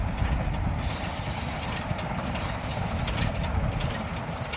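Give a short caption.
Steam locomotive working past with a train of coaches, its exhaust beats coming fast and even.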